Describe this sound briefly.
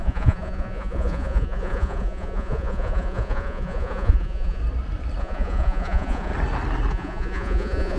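Steady rumbling ride noise with wind buffeting the microphone, the hiss and rumble of rolling along city streets on a bicycle.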